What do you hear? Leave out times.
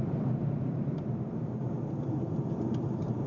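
Steady jet airliner cabin noise in flight: the even rumble and rush of the engines and the airflow past the fuselage.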